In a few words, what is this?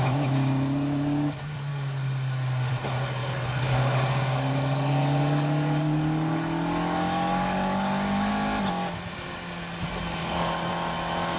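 race car engine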